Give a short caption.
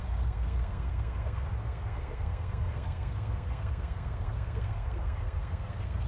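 Steady outdoor ambience: an even rushing noise over a low rumble.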